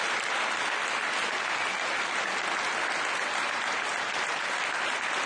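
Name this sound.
audience applause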